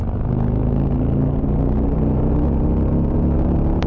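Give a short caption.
Harley-Davidson motorcycle's V-twin engine running under way.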